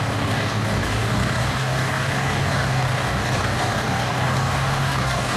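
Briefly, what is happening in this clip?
Diesel engine of a Manitou telehandler running under load as it climbs and rakes grass on a silage clamp, its note rising and falling several times with the revs.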